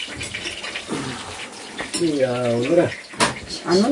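Meat sizzling faintly on a griddle over a portable gas stove, with a few light clicks. A short voiced sound from a person past the middle.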